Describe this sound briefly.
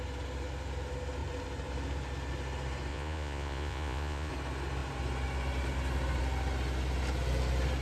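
Kubota DC-105X combine harvester's diesel engine and machinery running steadily while cutting rice, growing gradually louder.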